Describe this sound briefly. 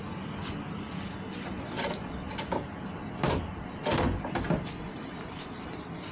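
Plastic-wrapped fishing landing nets being handled on a display stand.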